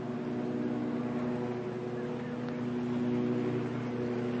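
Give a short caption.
A steady engine drone with an even pitched hum that holds the same note throughout, over a background hiss.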